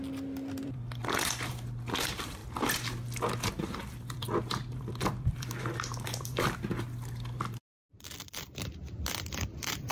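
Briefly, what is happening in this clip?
Slime being squeezed, pressed and poked by hand, giving sticky clicks and crackles.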